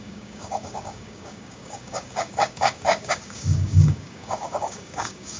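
Sakura Pigma Micron 01 fine-tip ink pen scratching short strokes on sketchbook paper, in quick runs of several strokes, with a soft low thump just past the middle.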